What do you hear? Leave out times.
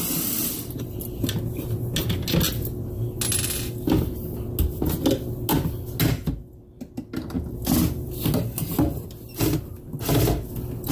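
Hard plastic knocks and clatter as a vacuum cleaner's clear dust bin and cyclone are handled and unscrewed with a cordless drill/driver.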